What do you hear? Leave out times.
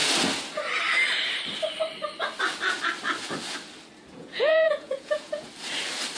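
Thin plastic grocery bags rustling and crinkling as a kitten jumps into the pile and burrows through it. A series of short high-pitched voice sounds comes in between.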